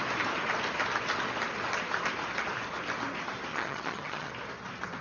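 An audience applauding, the clapping gradually fading away toward the end.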